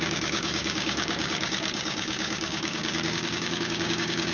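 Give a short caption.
Lifted mud truck's engine running loud, revving up and down several times with steadier stretches in between.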